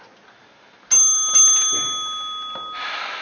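A small metal object strikes a hard surface twice, about half a second apart, and rings with a clear bell-like tone that fades over about a second and a half. A short rustle follows near the end.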